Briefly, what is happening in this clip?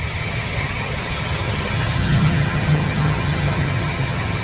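Small sea waves washing onto the shore in a steady rush, with wind gusting against the microphone several times in low rumbling bursts.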